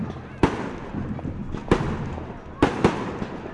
Fireworks from Queens Park, Chesterfield - Fireworks from Queens Park
Sounds of fireworks during the Garden of Light Event in Queens Park, Chesterfield (warning - Loud)